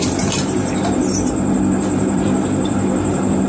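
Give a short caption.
A steady low hum with a few light, sharp clicks and taps scattered through it.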